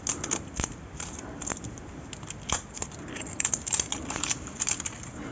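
Scattered small, sharp clicks and taps as a gel polish bottle and a plastic nail-tip stand are handled, with fingernails knocking against them.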